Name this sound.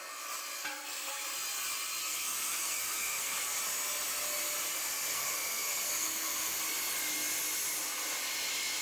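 circular saw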